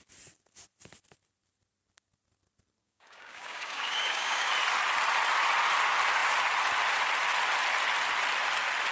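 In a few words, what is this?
applause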